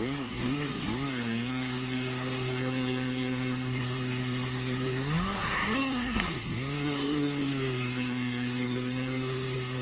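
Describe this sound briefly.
Yamaha WaveBlaster 701 jet ski's two-stroke twin engine running under way, its pitch wavering with the throttle.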